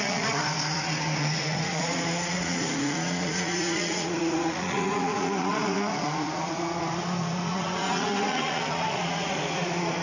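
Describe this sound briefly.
A field of National Hot Rod race cars lapping the oval, several engines revving at once, their pitches overlapping and rising and falling as the cars go round, with no let-up.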